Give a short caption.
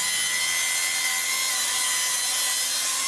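Cordless brushless track saws, a Metabo KT 18 LTX 66 BL and a Milwaukee M18 Fuel, running under load while ripping 45 mm dry framing timber with 24-tooth blades: a loud, steady motor and blade whine over the rasp of the cut. The pitch and tone jump abruptly several times as shots are cut together.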